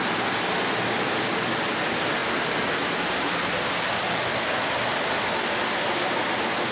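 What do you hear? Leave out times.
Model trains rolling on three-rail O-gauge track with a steady rumble.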